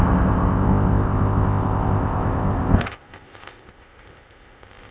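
Dense outdoor street noise with traffic, heaviest in the low end. About three seconds in it cuts off suddenly and gives way to faint crackling static with scattered clicks.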